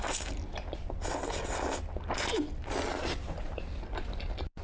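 A person slurping thick sauce-coated wheat noodles (sweet water noodles) in about four hissing pulls, then chewing a full mouthful.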